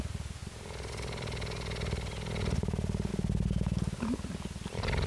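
Female cheetah purring, a low rapid pulsing that swells and eases in turn, loudest a little past the middle.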